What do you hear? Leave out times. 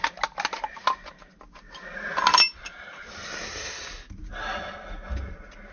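Hands working a garbage disposal at its sink mount under a kitchen sink: scattered clicks, knocks and clattering of plastic and metal parts.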